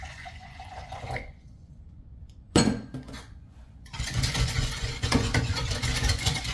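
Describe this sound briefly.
Wire whisk beating a liquid sauce mixture in a plastic measuring cup.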